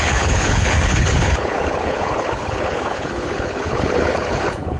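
Industrial embroidery sewing machine running as satin is guided under the needle, a steady mechanical rattle and hum. About one and a half seconds in it drops suddenly to a quieter steady hum.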